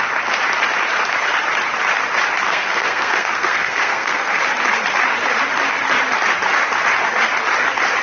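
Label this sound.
applause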